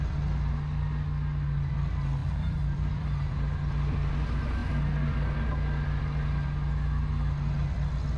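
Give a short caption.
Ventrac compact tractor's engine running at a steady speed, a constant low hum with dense machine noise over it.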